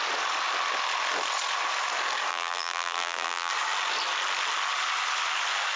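Freight train of coal gondolas and tank cars rolling past: a steady, thin rattling hiss of wheels on rail with a faint held ringing tone and no low rumble.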